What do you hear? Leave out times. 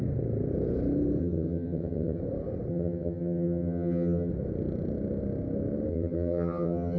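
Motorcycle ride with wind rushing over the microphone and road noise, and engine notes that rise and fall in pitch as the bike and nearby traffic speed up.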